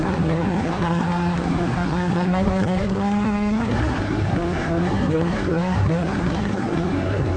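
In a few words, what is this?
snowmobile engine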